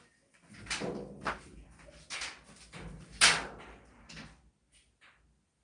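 Scrapes and knocks of a person moving about and leaving the room, an irregular string of short noises, loudest about three and a half seconds in and dying away by about four and a half seconds.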